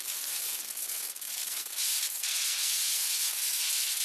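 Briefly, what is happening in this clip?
Dense, scratchy rubbing noise on the helmet camera's microphone, high-pitched and thin.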